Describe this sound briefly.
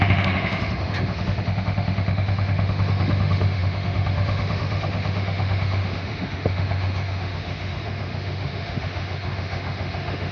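Wooden pompong boat's inboard engine running steadily with a low, even hum as the boat motors past.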